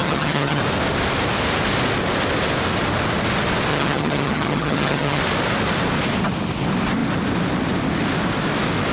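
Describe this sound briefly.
Honda VTX V-twin cruiser engine running steadily at road speed, under heavy wind noise buffeting the microphone.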